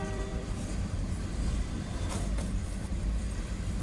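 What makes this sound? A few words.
train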